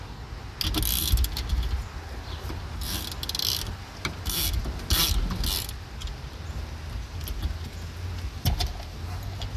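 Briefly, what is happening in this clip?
Ezi-Wire windshield removal winder being cranked with a ratchet handle, winding in the cutting wire that pulls through the windshield's urethane bond.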